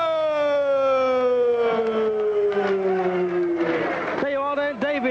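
A boxing ring announcer's voice drawing out the surname "Tua" in one long call of about four seconds, falling slowly in pitch, with crowd noise swelling beneath it in the second half. Ordinary commentary speech takes over near the end.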